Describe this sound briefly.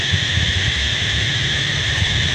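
A steady chorus of insects: a high, unbroken buzz that holds an even level, over a low rumble.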